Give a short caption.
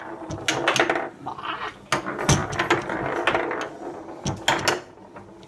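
Irregular sharp clicks and knocks of hard objects.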